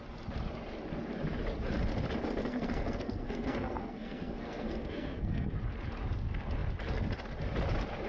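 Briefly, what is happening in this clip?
Wind buffeting the microphone on a fast mountain-bike descent, over the rumble of tyres on dirt and frequent knocks and rattles of the bike over bumps.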